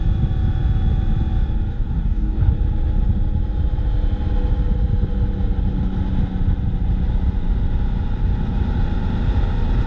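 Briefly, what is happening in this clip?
Motorcycle engine under way, heard from a camera mounted on the bike, with heavy wind rumble on the microphone.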